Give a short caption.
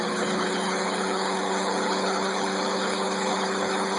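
Ultralight aircraft's engine and propeller running hard through the takeoff roll and climb.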